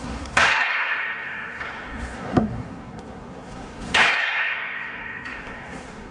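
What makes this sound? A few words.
wooden staff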